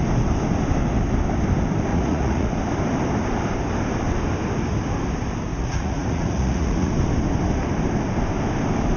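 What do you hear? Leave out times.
Ocean surf breaking and washing through the shallows, a steady, unbroken rush of water.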